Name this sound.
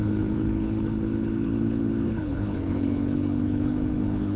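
vehicle engine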